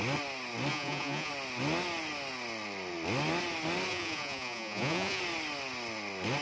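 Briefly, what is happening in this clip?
Stihl MS 660 Magnum chainsaw's two-stroke engine running on a test.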